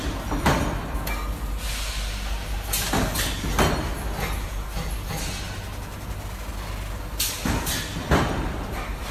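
Factory floor noise: a steady low hum with irregular clanks and bangs from metalworking, several in quick succession about half a second in, again around two and a half to three and a half seconds in, and near the end.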